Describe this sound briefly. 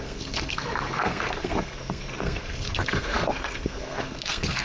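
Kayak paddle strokes through calm river water.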